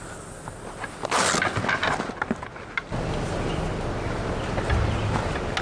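Wooden knocks and clatter from a folding wooden camp table being set up, its roll-up slatted top laid onto the X-frame. There is a cluster of sharp knocks in the first half, then only a few scattered clicks.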